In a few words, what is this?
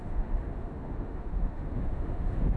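wind and surf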